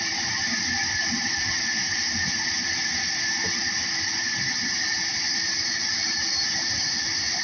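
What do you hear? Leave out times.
Large vertical band saw running steadily while ripping a wooden plank lengthwise: a steady high hiss over a low hum.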